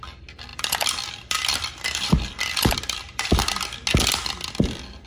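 Plastic toy rattle ball shaken and tossed back and forth, its loose pieces rattling inside in about six separate bursts, each with a dull thump as the ball is grabbed or knocked.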